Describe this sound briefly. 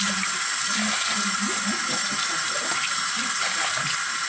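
Bathroom sink tap running, water pouring into a plastic cup and splashing into the washbasin.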